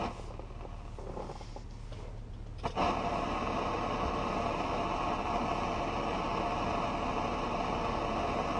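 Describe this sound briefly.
Inside a car: a low steady hum with a few faint clicks.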